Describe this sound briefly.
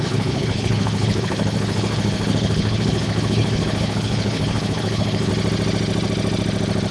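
KTM 1290 Super Duke R's V-twin engine idling through an Akrapovic Evo exhaust with the baffle removed.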